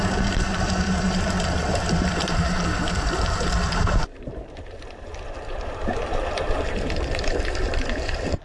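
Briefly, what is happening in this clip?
Underwater ambience: muffled water noise with scattered crackling and a low hum.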